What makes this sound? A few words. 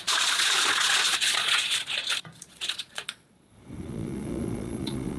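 aluminium foil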